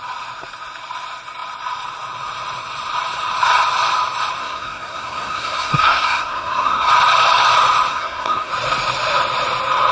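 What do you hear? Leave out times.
Continuous hissing scrape of a descent on groomed snow, the rider's edges carving over the packed surface.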